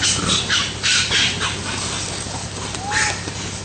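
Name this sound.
monkey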